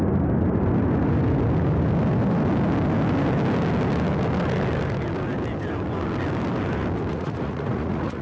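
Soyuz rocket's four strap-on boosters and core-stage engine running at full thrust during the climb just after liftoff: a steady, deep rumble that eases slightly partway through, with a few sharp crackles near the end.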